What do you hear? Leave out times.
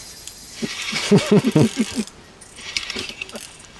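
Spinning reel being cranked by hand, its gears whirring and clicking in short spells, as a fish is reeled up through the ice hole.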